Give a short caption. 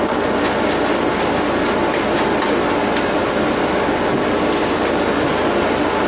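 Small clicks and taps of hands handling a laptop's bare LCD panel and screen frame. They come singly.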